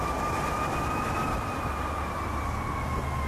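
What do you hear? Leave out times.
Fire apparatus sirens in wail mode, sweeping slowly down and up over the rumble of the truck engine.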